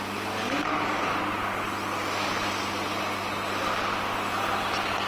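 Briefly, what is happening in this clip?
Electric motor and propeller of a Leadfeather SkyCart radio-controlled aircraft running with a steady buzz.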